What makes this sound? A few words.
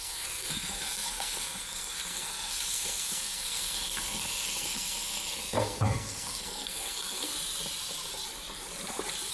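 water tap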